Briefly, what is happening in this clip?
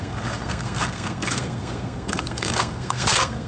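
Groceries, glass jars among them, being handled and set down in a wire shopping cart: scattered knocks and clinks.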